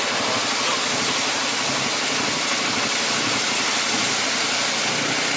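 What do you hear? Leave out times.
ATV (quad bike) engine running steadily, with a continuous hiss over the engine note.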